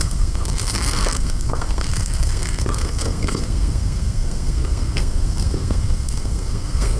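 A bite into a BLT sandwich, then chewing: scattered crunches and small wet mouth clicks.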